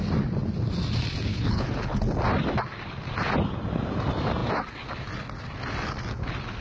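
Heavy wind buffeting the microphone while moving fast down a snow slope, with repeated hissing scrapes of snow skates carving packed snow. The rumble eases about four and a half seconds in.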